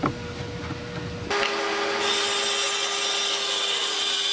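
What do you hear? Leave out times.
A wooden mallet knocking a few times on a clamped glue-up of pine boards.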